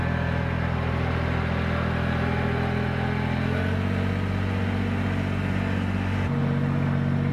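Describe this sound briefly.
Kubota BX23S subcompact tractor's three-cylinder diesel engine idling steadily, its note shifting abruptly a few times.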